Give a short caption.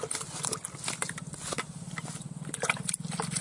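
Wet splashing and slapping in a bucket of muddy water as a freshly caught Asian swamp eel is handled in it, with many small sharp clicks and knocks of handling.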